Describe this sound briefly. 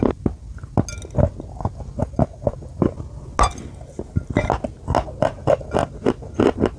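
Close-miked biting and chewing of chalk pieces coated in clay paste: runs of sharp, brittle crunches with quieter stretches of chewing between them.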